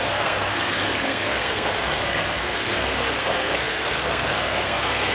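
Corded stick vacuum cleaner running steadily as it is pushed back and forth over a tiled floor, a continuous motor and airflow noise.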